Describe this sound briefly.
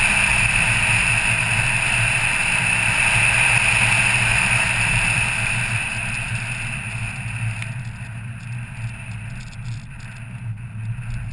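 Car driving up a winding mountain road: a steady low engine hum under tyre and wind noise.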